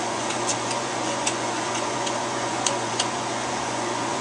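Scattered light clicks and taps, about ten, irregularly spaced, as a small model starship and its plastic display stand are handled and pushed together, over a steady low hum.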